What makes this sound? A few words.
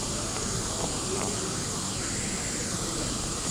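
hiss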